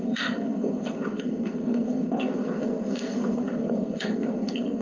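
A person chewing food with the mouth closed: faint mouth sounds and a few small clicks, the clearest about half a second in, over a steady low background hum.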